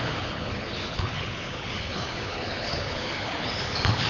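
Basketball bouncing on a gym court floor: a few scattered bounces, the loudest about four seconds in, echoing in a large gym.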